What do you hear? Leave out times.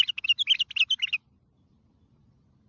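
Wild white-eared bulbul singing.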